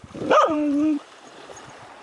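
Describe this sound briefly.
Potcake dog making four excited calls at a crab it has dug up. Each is a short yelp that drops into a held whine.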